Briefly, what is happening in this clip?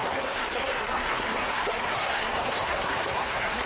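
Steady sound of flowing, trickling water, like a small stream, running without a break.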